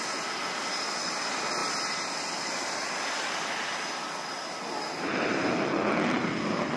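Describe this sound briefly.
EA-18G Growler's twin General Electric F414 turbofan engines running as the jet taxis.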